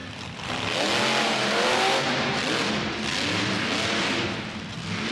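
Monster truck engine revving hard, its pitch swelling up and down several times, with the biggest rev about one and a half seconds in.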